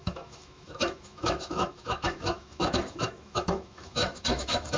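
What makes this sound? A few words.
scraping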